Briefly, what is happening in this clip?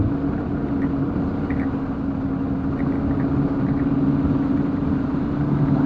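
Stage 2-tuned 2019 VW Golf R's 2.0-litre turbocharged four-cylinder engine running at speed on track. The revs climb, drop back at shifts and lifts, and climb again.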